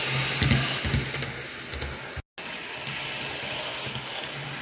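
N scale Atlas ALP-45DP model locomotive and coaches running on track: a low, steady motor hum with a few light clicks of the wheels over the rail, loudest about a second in. The sound cuts out completely for a moment about halfway through.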